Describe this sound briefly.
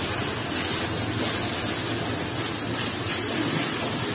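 Boiled noodles sizzling in hot oil in a nonstick frying pan as they are tossed and turned with a wooden spatula.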